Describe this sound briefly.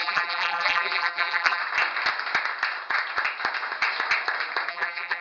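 Small audience applauding.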